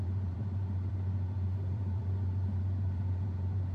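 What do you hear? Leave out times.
John Deere X9 combine harvester running under load while harvesting wheat, heard from inside the cab: a steady, unchanging low drone of engine and threshing machinery.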